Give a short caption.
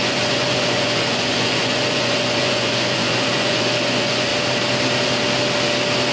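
Steady mechanical hum and hiss of sawmill machinery running.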